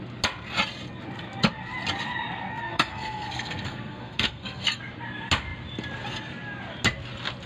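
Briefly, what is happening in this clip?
Metal digging bar striking stony soil: a dozen or so sharp, irregular strikes as a planting hole is dug.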